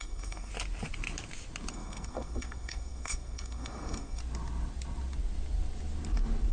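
Small plastic model kit parts of a 1:144 Revell Sikorsky CH-53G being pressed and fitted together by hand: scattered light clicks and taps of styrene, with one sharper click a little over three seconds in, as unglued parts are dry-fitted to see if they locate. A low hum runs underneath.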